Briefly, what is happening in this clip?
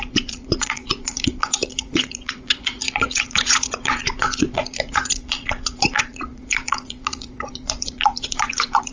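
Small bottle of blue alcohol liquid shaken right at the microphone: liquid sloshing inside with a dense, irregular run of crackly clicks.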